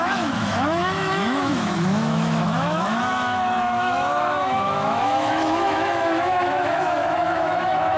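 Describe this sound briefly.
Several speedway sidecar outfits racing, their motorcycle engines revving hard up and down as they power around the track.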